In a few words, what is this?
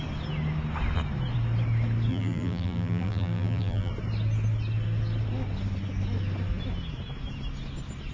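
birds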